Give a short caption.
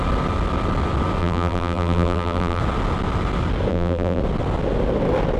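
Yamaha MT15's single-cylinder engine running at high, steady revs at speed, with heavy wind noise on the microphone.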